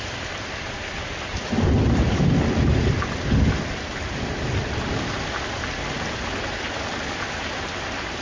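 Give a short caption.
Steady rain falling.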